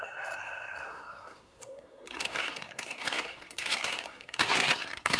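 A rooster crows once at the start, a single call of about a second and a half that drops off at its end. Then sea snails are stirred by hand in a metal bowl of salted water, their shells clattering in repeated loud bursts.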